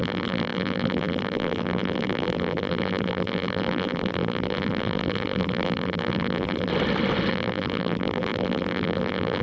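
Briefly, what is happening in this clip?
Steady rush of wind and tyre road noise on a bike-mounted camera during a fast road-bike descent at about 30 to 39 mph.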